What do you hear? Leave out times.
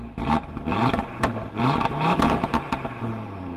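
2018 Audi RS3's turbocharged 2.5-litre five-cylinder engine being revved at a standstill: about five blips, each climbing in pitch and falling back toward idle, with sharp crackles from the exhaust among them.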